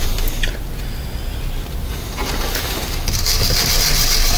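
Rapid back-and-forth rubbing on the grimy cast-iron housing of a lathe's quick-change gearbox, building up about halfway in and getting louder, after a few light clicks of handling.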